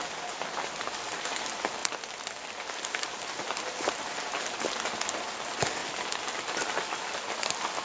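Rain pattering steadily on woodland leaves: an even hiss scattered with many small ticks of drops.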